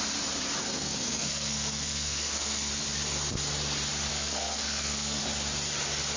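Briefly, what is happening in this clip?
Self-service car-wash pressure wand spraying water onto a car's bodywork.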